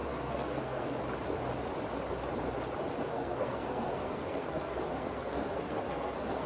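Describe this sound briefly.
A shallow stream of water rushing and splashing over rocks, a steady, unbroken sound.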